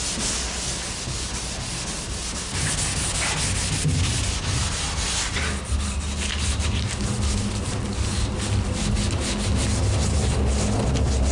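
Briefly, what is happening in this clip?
Cloth rubbing oil finish into bare wood in repeated wiping strokes, a rough swishing hiss, with a few light knocks.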